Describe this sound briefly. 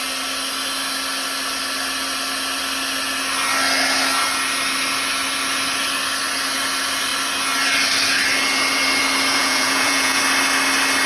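Embossing heat gun running, a steady motor hum with a rush of blown air, melting white embossing powder on stamped paper.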